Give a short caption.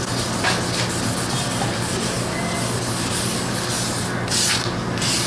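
Sandpaper being rubbed by hand over a Honda S2000's plastic headlight lens while wet-sanding it to clear the hazing: a soft scratchy hiss of back-and-forth strokes.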